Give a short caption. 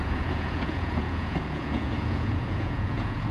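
Northern Class 158 diesel multiple unit pulling out under power, its engine note and wheel-on-rail noise slowly fading as it draws away.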